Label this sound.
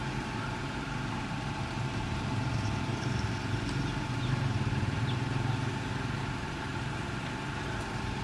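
motor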